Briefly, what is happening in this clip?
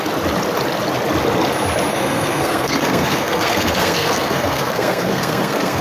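Flowing water of a stream, a steady rushing and trickling.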